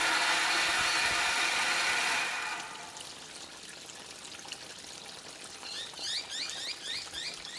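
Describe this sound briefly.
An inner tube pumped full of water inside a strapped-up microwave oven: a run of sharp cracks and creaks as the casing strains.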